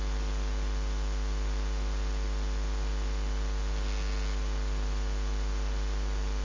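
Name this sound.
mains hum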